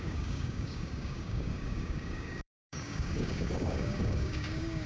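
Low, steady rumble of wind and road noise from riding on a moving motor scooter, broken by a brief dropout about two and a half seconds in. Near the end come a few short rising-and-falling pitched calls.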